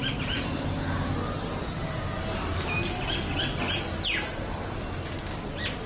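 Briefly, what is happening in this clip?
Myna calling faintly: scattered short chirps.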